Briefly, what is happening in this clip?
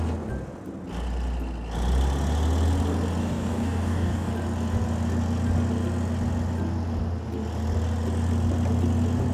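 Steady low engine drone like a backhoe loader's diesel idling.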